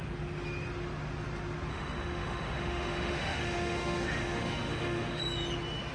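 Sounder commuter train rolling slowly along the platform, its diesel locomotive giving a steady low hum under the rumble of the passing bilevel cars.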